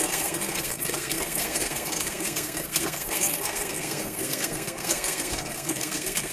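Winch running steadily with a rattling hum as it hauls up the heavy insulated lid of a 300-litre electric kiln.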